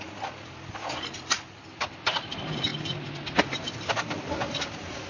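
Sharp metallic clinks, about eight or nine at irregular intervals, as steel engine main bearing caps and bolts are handled and knocked against each other and the engine block during reassembly.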